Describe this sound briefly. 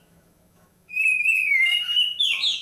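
Oriental magpie-robin (kacer) singing vigorously in loud bursts of whistled, gliding phrases mixed with sharper high notes, about seven phrases with short silent pauses between them.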